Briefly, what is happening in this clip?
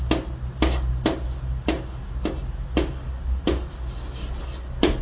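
Chalk writing on a green chalkboard.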